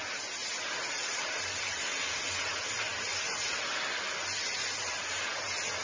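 Vacuum cleaner running steadily with its nozzle held against a cat's fur: a steady rushing hiss of suction, with a low hum underneath that swells and fades every second or so.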